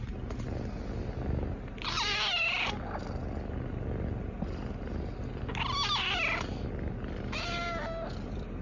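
Kitten purring steadily, with three short, wavering mews over the purr about two, six and eight seconds in; the first mew is the loudest.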